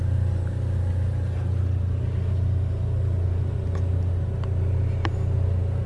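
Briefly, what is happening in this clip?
A steady low mechanical hum.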